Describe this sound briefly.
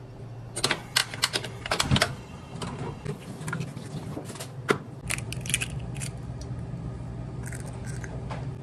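Eggs being cracked and put into a four-cup frying pan on a gas range: scattered light taps and clicks of shell and pan.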